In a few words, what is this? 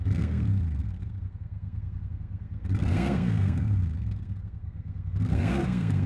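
motorcycle engine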